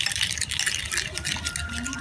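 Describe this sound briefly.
A plastic spoon stirring a liquid sauce in a ceramic bowl, with quick, constant scraping and clicking against the bowl and sloshing liquid, as the sugar and MSG are dissolved into the fish-sauce mixture.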